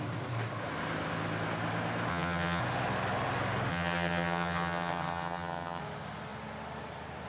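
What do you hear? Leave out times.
Scania truck engines with loud open exhausts pulling away through the gears. The first one is loudest.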